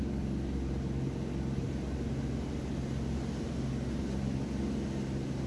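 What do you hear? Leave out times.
A boat's engine running steadily under way, a constant low droning hum, with the rush of water along the hull, heard on board.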